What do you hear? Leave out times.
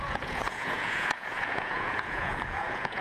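Ice hockey skates scraping and carving on rink ice as the skater wearing the camera moves, under a steady heavy rushing of air over the microphone. A few sharp clacks, typical of sticks hitting the puck or boards, stand out above it.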